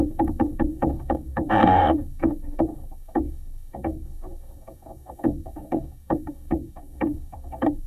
Vyzuonos, Lithuania, moaning tree
tree in a wind recorded with contact microphones